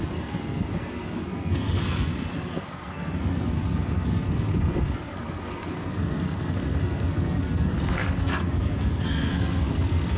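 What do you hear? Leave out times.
Trommel running: a steady low mechanical rumble from the turning drum and its drive, with a few short sharp clicks or knocks scattered through it.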